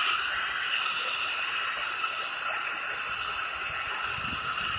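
Compressed air hissing steadily out of a 2008 Freightliner Cascadia's disconnected air lines, slowly getting quieter. The truck's air system is being bled down before the leveling valve is swapped.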